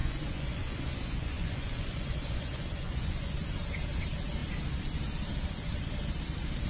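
Insects trilling steadily in a shrill chorus at several high pitches, over a low rumble.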